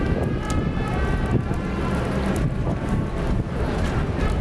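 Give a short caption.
Wind buffeting the camera microphone: a steady low rumble that keeps fluctuating, with faint street noise under it.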